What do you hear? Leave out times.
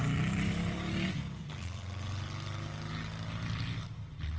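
1965 VW dune buggy's air-cooled flat-four engine idling.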